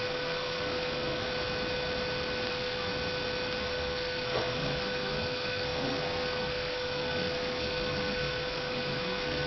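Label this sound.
hum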